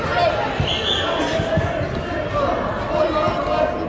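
A soccer ball being kicked on indoor artificial turf: one sharp thump just after the start, then a few softer thumps of the ball, over background voices from the sidelines.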